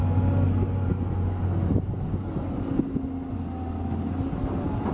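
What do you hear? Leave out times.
Volvo EC210B crawler excavator's diesel engine running steadily under load, with a hydraulic whine that shifts in pitch as the boom, arm and bucket move.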